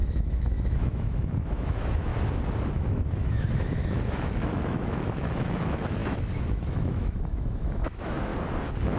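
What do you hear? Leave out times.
Wind rushing over the microphone of a camera worn by a skydiver gliding under an open parachute: a loud, steady rumble.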